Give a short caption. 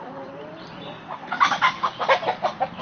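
A hen clucking.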